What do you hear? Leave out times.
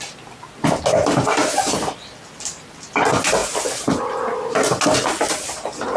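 Kittens scrambling and scuffling about, making irregular bursts of rustling and scratching with sharp knocks.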